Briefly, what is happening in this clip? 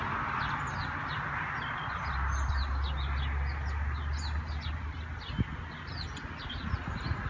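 Small birds chirping, a rapid run of short, high, falling notes repeated throughout, over a steady low hum and hiss.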